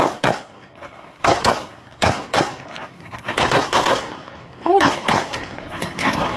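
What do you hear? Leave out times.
CZ Shadow 2 pistol fired in quick pairs of shots, about twenty shots in all, with short gaps between the strings.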